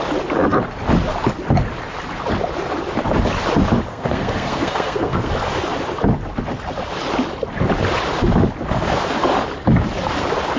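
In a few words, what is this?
kayak paddle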